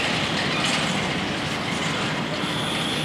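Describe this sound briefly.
Loaded steel-train freight wagons rolling steadily past, a continuous wheel-and-rail rumble with a few faint clicks, slowly fading.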